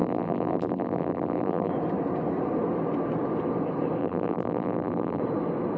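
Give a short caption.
Steady cabin noise of an Airbus A320neo in cruise at 35,000 ft, heard inside the cabin: an even rushing roar of engines and airflow.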